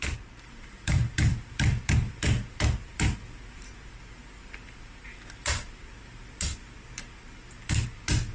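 A metal meat mallet knocks on boiled crab legs against a countertop, cracking their shells. About nine quick, sharp knocks come at roughly three a second, then there is a pause, then four more knocks spaced out over the second half.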